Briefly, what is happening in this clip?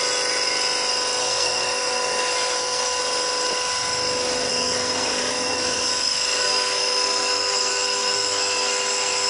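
CNC profile machining center's spindle driving a large face-milling cutter through an aluminum extrusion: a loud, steady whine of several held tones over a hiss.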